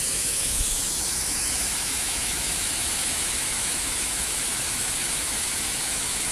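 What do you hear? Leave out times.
Waterfall's falling water making a steady, unbroken hiss.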